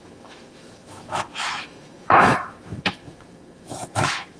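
Chef's knife cutting raw beef into cubes on a plastic cutting board: a few short, separate cuts and taps of the blade on the board, starting after about a second and a half, the sharpest one about halfway through.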